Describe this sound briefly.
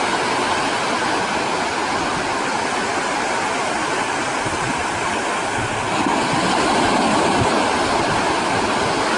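Surf breaking and washing onto a sandy beach.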